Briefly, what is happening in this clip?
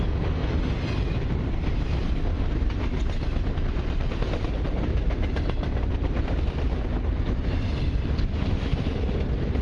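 Autorack freight cars rolling past close by: a steady, loud noise of steel wheels running on the rails, with repeated clicks as the wheels pass over the track.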